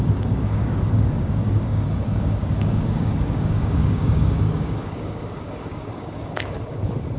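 Low, steady outdoor rumble of a car lot, easing off about four and a half seconds in, with one short sharp chirp near the end.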